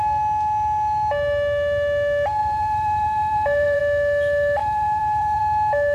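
Railway level-crossing warning alarm from the Wantech crossing's horn loudspeaker, sounding a hi-lo two-tone, the high and low tones alternating about every second. It is the signal that a train is approaching and the crossing is closed.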